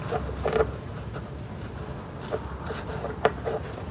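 Near quiet, broken by a few faint, scattered light taps and rustles.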